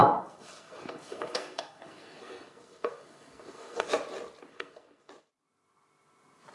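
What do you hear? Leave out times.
Powdered sugar being sifted: a utensil scrapes and taps around inside a metal mesh sieve over a mixing bowl, with irregular clinks.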